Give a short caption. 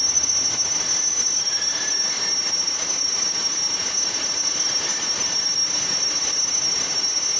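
Heavy-duty lathe turning a large metal drum, the cutting tool shearing metal with a steady, high-pitched squeal.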